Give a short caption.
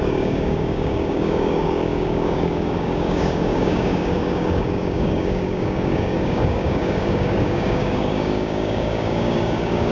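Motorcycle engine running on the move under a heavy rush of wind noise.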